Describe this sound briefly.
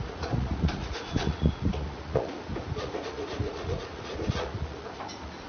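Irregular knocks, taps and rubbing from hand work on the workshop floor, with scattered low thuds.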